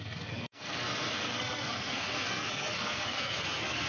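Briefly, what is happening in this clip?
Street noise on a wet road: a vehicle engine running with passing traffic and indistinct voices of people nearby.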